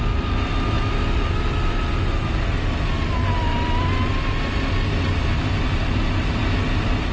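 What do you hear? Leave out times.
RC scale truck running, its electric motor and gears giving a steady whine that drifts slowly lower in pitch, over a constant low noise.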